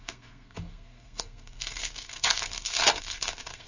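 Foil wrapper of a Topps Stadium Club baseball card pack being torn open and crinkled: a few light clicks at first, then a dense crackling about halfway through that fades near the end.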